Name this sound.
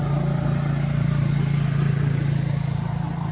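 vehicle engine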